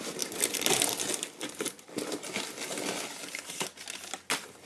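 Cardboard shipping box and its packing being handled and opened: continuous rustling and crinkling with scrapes, and a couple of sharp snaps near the end.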